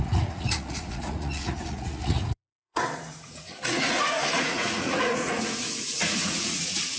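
A dump truck's diesel engine running with a low rumble and clatter as its raised bed tips out soil. After a brief cut to silence, a long rushing, crashing noise as a tractor's trailer overturns off a track into the brush, fading toward the end.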